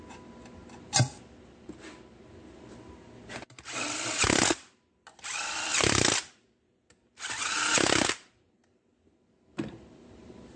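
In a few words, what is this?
power drill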